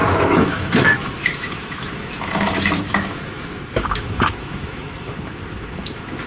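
Wire-mesh skimmer scooping parboiled rice out of a pot of hot water, with water dripping and splashing back into the pot and light clicks of the metal skimmer against the pot and bowl.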